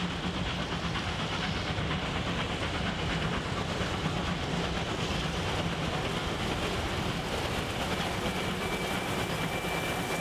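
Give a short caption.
Two R class Hudson steam locomotives approaching double-headed with a passenger train.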